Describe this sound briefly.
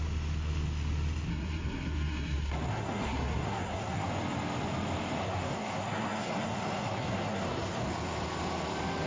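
Snogo truck-mounted snow blowers running under load while casting snow: a steady, loud engine drone with a deep hum.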